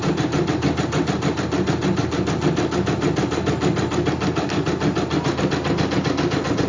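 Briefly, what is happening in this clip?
CNY E900 computerised embroidery machine stitching a design, its needle bar driving up and down in a rapid, steady rhythm. It is running a test stitch-out after repair.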